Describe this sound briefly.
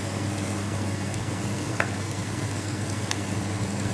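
Chopped flat beans (avarakkai) sizzling steadily in hot oil in a kadai, over a steady low hum.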